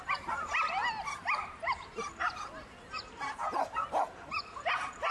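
Shetland sheepdogs barking, a rapid run of short, high barks that thins briefly around the middle.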